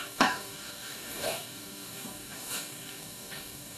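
A knife scraping diced cucumber off a wooden cutting board into a glass salad bowl. Two sharp knocks come right at the start, followed by a few softer scrapes and clatters.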